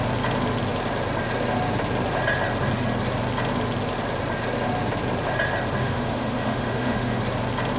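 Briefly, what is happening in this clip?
Steady running of old line-shaft-driven machine shop machinery, a continuous mechanical rumble and clatter of overhead belts and machines.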